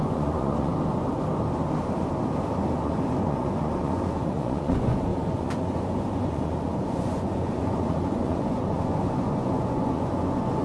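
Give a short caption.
Steady engine and tyre noise inside a car's cabin while driving at motorway speed.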